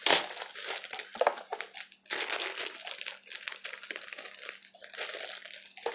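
Packaging crinkling and rustling in irregular crackles as makeup brushes are handled and put away, with one sharp knock about a third of a second in.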